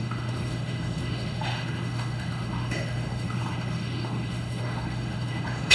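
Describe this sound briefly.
Mukbang eating sounds: soft wet chewing and mouth smacks with small fork-on-plate clicks over a steady low hum.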